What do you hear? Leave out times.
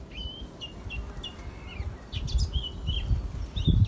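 Songbirds chirping and singing throughout, many short quick notes. Three bursts of low rumbling noise come and go.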